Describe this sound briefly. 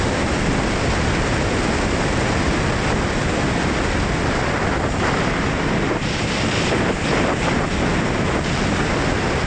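Steady rush of airflow buffeting the microphone of a camera mounted on the wing of a Valenta Volcano 3.7 m R/C sailplane in flight, with no motor tone heard.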